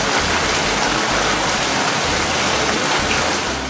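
Heavy rain pouring down steadily in a dense, even hiss, fading out near the end.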